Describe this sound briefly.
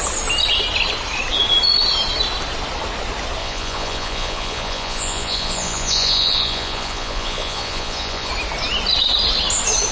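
Small birds chirping faintly in the background.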